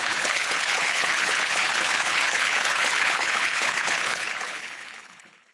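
Crowd applauding, many hands clapping densely together, fading out near the end.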